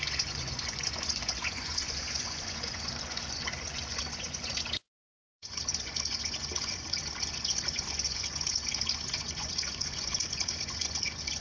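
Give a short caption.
Water from a fountain spout pouring steadily into a small fish pond, a continuous splashing trickle.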